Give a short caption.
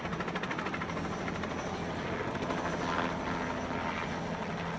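Two-bladed light helicopter flying low overhead.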